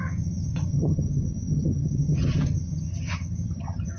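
Outdoor scrubland ambience: a steady high-pitched insect drone over a low rumble and thuds of handheld-microphone handling. A crow caws once right at the start, and two short rustling noises come a little past halfway.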